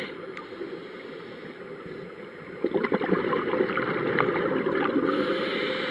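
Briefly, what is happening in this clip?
Scuba diver's breathing heard underwater through the camera housing: exhaled bubbles rumbling from the regulator and the hiss of each inhalation, in slow, repeating breath cycles.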